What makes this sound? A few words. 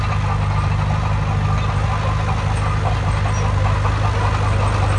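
diesel engine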